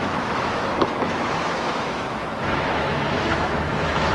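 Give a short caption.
Road traffic noise: a steady rush of passing cars and tyres on a wide street, with a few sharp clicks.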